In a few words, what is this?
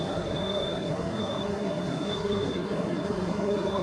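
fire truck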